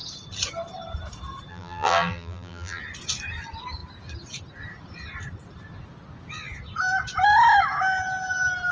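A rooster crows once near the end: a few short notes rising into one long held note. Small birds chirp here and there earlier, and there is one sharp click about one and a half seconds in.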